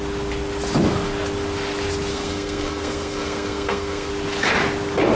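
A cricket ball played off the bat in indoor nets: two sharp knocks near the end, the louder second one the crack of the bat meeting the ball, over a steady two-tone hum.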